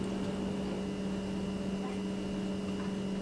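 Steady low electrical hum with a higher faint whine over a hiss of room tone, with a few faint small ticks.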